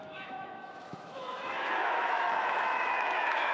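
Football match sound: players shouting and a couple of sharp ball kicks. About one and a half seconds in, a loud cheer rises and holds as the goal is scored.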